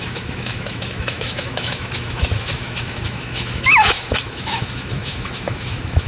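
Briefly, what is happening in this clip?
Small white puppies scuffling and play-wrestling in a fabric dog bed: a steady patter of small scratches and rustles.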